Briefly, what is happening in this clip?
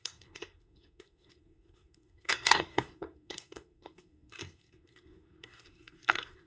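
Kinder Joy egg's foil wrapper and foil lid being torn, peeled and crinkled, with light handling of the plastic egg halves. The crackling comes in scattered bursts.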